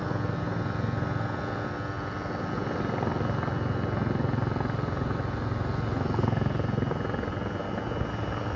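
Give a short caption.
Firefighting helicopter flying overhead: a steady high whine over a fast, even rotor beat.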